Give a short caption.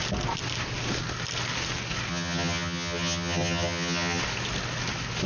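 Foil-jacketed flexible return air duct being handled and pressed onto the sheet-metal collar of a return air box.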